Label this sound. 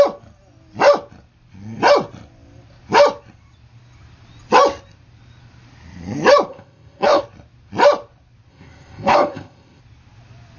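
dog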